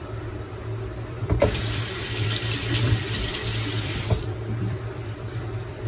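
Bathroom tap running into the sink for about three seconds. It is turned on suddenly about a second in and shut off sharply.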